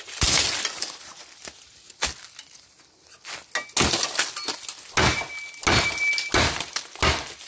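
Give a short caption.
Shovel blade chopping into bamboo culms.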